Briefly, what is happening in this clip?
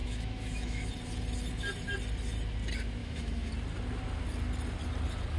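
Volvo EC210D crawler excavator's diesel engine running steadily under load as it digs and swings, with the pitch of the hydraulics rising and falling and a few knocks from the bucket in the dirt.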